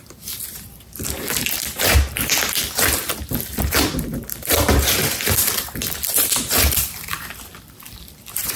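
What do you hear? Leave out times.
Hands kneading and stretching a large mass of slime mixed with clay and foam, giving sticky crackling and popping in spells, with two short pauses.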